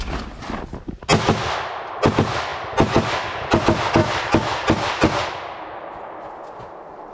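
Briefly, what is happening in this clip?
A string of about sixteen pistol shots.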